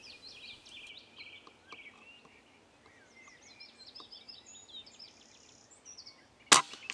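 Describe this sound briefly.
Songbirds singing in rapid chirps and trills over quiet countryside.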